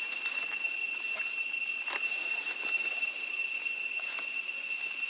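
Steady high-pitched insect drone from a forest, one unbroken tone with fainter overtones above it, with scattered faint clicks and rustles.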